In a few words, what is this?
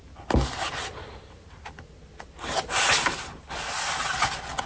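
paper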